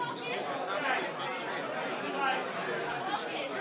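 Speech with overlapping chatter: several voices talking at once in a room.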